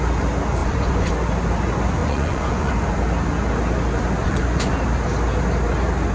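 Jet airliner cabin noise during descent: a steady, loud rumble of engines and airflow, heaviest in the low end. It cuts off abruptly near the end.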